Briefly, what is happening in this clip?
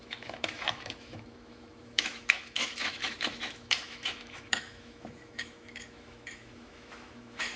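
Almond milk poured from a carton over cereal in a glass bowl, with repeated knocks of the carton and bowl against the counter. A steady low hum runs underneath.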